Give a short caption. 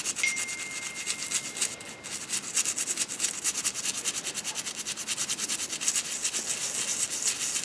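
Toothbrush scrubbing a tarnished brass model locomotive tender truck coated in cleaner paste.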